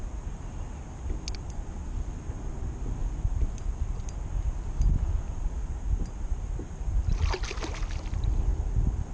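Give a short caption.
Wind buffeting the microphone in an uneven low rumble.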